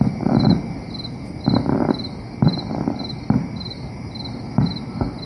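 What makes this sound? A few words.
fireworks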